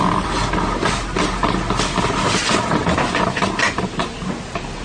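Irregular light clicks and knocks, the loudest about three seconds in, over a low steady hum.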